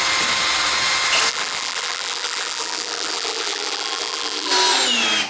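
Cordless hammer drills, a Milwaukee M18 Fuel Gen 4 and a Makita 40V XGT, driving 4.5-inch lag screws into a 4x4 through a socket: a steady motor whine with gear noise, getting louder about a second in. Near the end the whine drops in pitch as the drills slow, then they stop.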